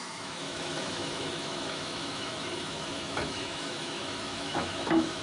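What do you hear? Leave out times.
Ivatt Class 2MT steam locomotive hissing steadily on the footplate, with a few sharp metallic clanks.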